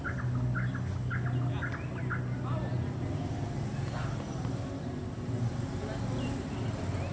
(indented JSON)
{
  "title": "Cancha de futbol, Mompós, Bolívar, Colombia - Partido en la tarde",
  "date": "2022-04-22 15:32:00",
  "description": "Un grupo de jóvenes juegan fútbol en una cancha de tierra junto al río Magdalena",
  "latitude": "9.23",
  "longitude": "-74.42",
  "altitude": "23",
  "timezone": "America/Bogota"
}